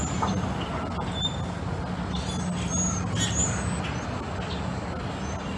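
Steady low rumble of passing road traffic, a heavy vehicle by its sound, growing louder shortly after the start, with short, scattered high calls of blackbirds in the treetops.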